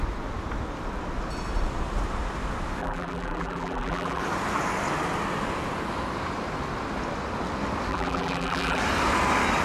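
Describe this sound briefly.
City street traffic.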